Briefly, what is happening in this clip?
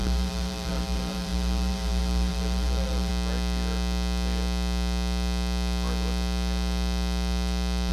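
Steady, loud 60 Hz mains hum with its string of overtones, induced into the recording by powering the camera from its AC adapter: a ground-loop fault in the audio.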